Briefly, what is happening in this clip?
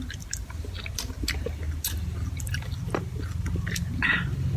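A person biting and chewing whole raw calamondins, with a few sharp clicks from the mouth as the fruit is bitten.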